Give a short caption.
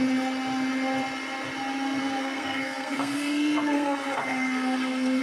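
Concrete needle (poker) vibrator running steadily while compacting freshly poured concrete in a slab form.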